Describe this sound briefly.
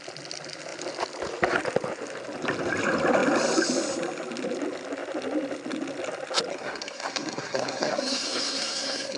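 Underwater sound of a diver breathing.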